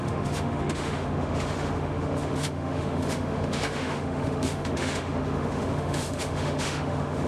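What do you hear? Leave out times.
Fishing boat's engine running steadily.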